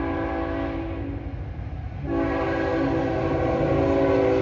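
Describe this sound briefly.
CN train's locomotive air horn sounding several notes at once.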